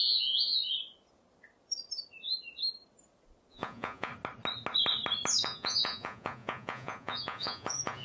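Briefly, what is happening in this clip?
Birds chirping and twittering in short high phrases.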